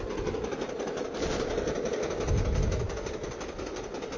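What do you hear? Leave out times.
A Gauge 1 model locomotive running on garden railway track: a steady mechanical rattle of wheels on rail, with a faint tone that slides down and back up as it comes and goes.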